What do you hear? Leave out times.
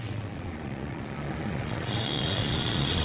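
Motor vehicle and traffic noise: a steady low rumble that grows louder.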